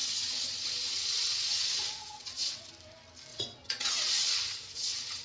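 Water poured into hot fried masala in a steel kadhai, hissing and sizzling loudly for about two seconds. A steel spoon then stirs the mix, with a single clink against the pan and a second burst of sizzling about three and a half seconds in.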